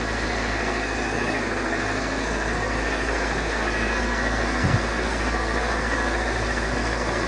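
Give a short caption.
Pickup truck engine running steadily at low revs while the truck crawls through deep snow.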